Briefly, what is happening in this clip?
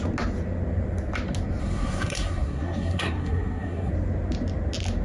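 Mahjong tiles clicking as they are drawn and discarded onto an automatic mahjong table.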